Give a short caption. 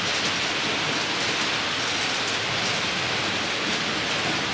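HO scale model freight trains rolling through a station.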